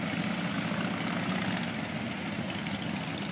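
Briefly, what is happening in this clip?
A procession of cruiser motorcycles riding past one after another, their engines running at low revs.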